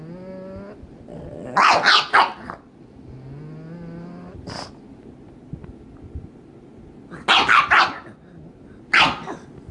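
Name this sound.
dog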